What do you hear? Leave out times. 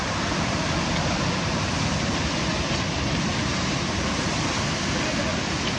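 Steady rush of ocean surf breaking and washing up onto a pebble beach, with wind buffeting the microphone.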